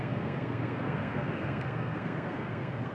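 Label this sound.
aircraft engine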